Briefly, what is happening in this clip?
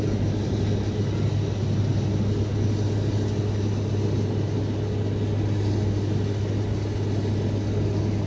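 Steady, loud drone of a turboprop airliner in flight as heard inside the cabin, with a strong low hum from the engines and propellers.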